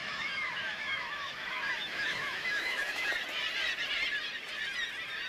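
Seabird colony: a dense chorus of many birds calling at once, short rising and falling calls overlapping without a break.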